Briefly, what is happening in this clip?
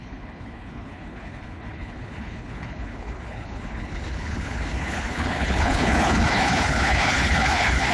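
GWR Class 800 Intercity Express train passing at speed on the main line.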